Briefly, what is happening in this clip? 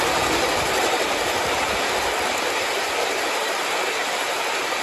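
A Gauge 1 model train rolls past, with its wheels running on the track in a steady rolling rattle.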